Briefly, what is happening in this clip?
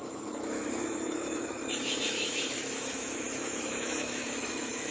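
A small motorcycle engine running steadily, heard from the tricycle's sidecar, with the hum of other traffic engines around it.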